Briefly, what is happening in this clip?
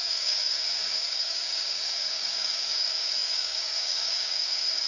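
Acetylene brazing torch flame burning with a steady, loud hiss and a high whistle, while copper pipe is brazed.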